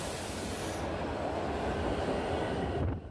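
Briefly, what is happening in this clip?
New York City subway train running past on the far track: a loud, steady rumble of wheels on rail. After a brief break, an R160 subway train pulls in along the platform, its wheels squealing with a steady high ringing over the rumble.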